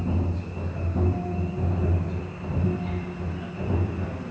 福同宮, 桃米里Puli Township - In the temple square
In the temple square
Zoom H2n MS+XY